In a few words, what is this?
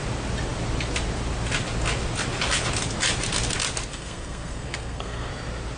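handling noise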